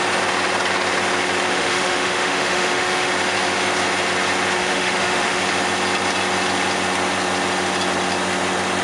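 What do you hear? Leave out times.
Tractor-driven wood chipper and tractor engine running steadily: a constant low hum with a wide rushing noise over it, with no let-up or change in level.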